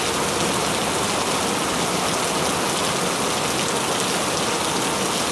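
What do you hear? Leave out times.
Steady rain falling, a dense even hiss flecked with the patter of individual drops, unchanging throughout.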